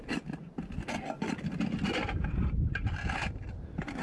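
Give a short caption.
Small stainless steel pots and lids clinking, knocking and scraping against each other and the rock as a lid is fitted onto a container.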